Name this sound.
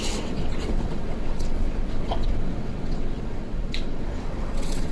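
chewing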